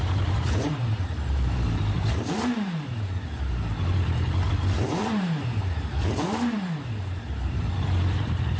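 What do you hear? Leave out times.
Suzuki Bandit 1200S inline-four engine idling steadily.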